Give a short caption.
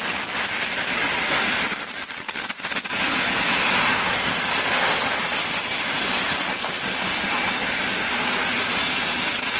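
Freight train of open-top coal gondola wagons rolling past close by, its steel wheels running on the rails with a steady, loud clatter that swells and dips a few times as the wagons go by.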